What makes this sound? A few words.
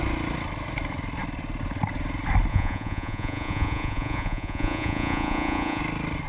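dirt bike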